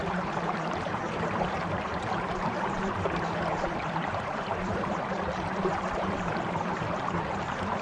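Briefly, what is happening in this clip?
Steady running water, an unbroken rushing and trickling like a stream, with a faint low steady tone underneath.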